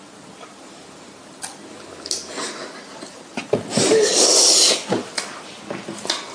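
A boy's sudden forceful burst of breath about four seconds in, lasting about a second, as he doubles over from an extreme-sour Warheads candy in his mouth. It is preceded by a few faint clicks and followed by softer breathy noises.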